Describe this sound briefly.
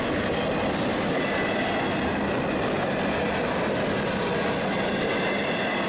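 Freight train of piggyback flatcars loaded with truck trailers rolling past at close range: a steady, loud rumble and rattle of steel wheels on the rails, with a faint high wheel squeal running through it.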